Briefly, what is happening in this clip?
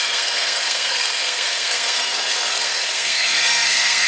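Evolution steel-cutting miter saw cutting through rusty rectangular steel tube, a steady, loud grinding cut with a ringing whine.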